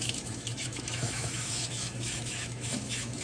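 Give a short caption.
Water running from a handheld sink sprayer onto wet hair and splashing into a stainless steel sink as dye is rinsed out.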